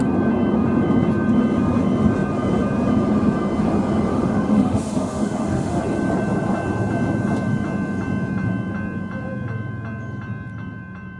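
Comeng electric suburban train running past with a rumbling, clattering rail noise that gradually dies away. Level crossing warning bells ring throughout, their regular dings, about two a second, standing out more clearly as the train noise drops. The whole sound fades out near the end.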